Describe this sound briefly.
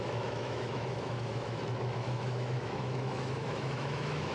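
Engines of several coupe-bodied classic-class dirt-track race cars running at speed around the oval. The pitch rises and falls as cars pass.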